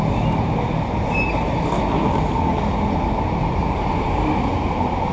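Steady low background rumble, even in level throughout, with no distinct events.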